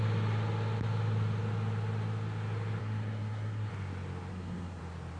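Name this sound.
motor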